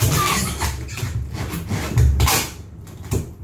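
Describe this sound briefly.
Packing tape being pulled off the roll with a rasping screech and pressed onto a cardboard box.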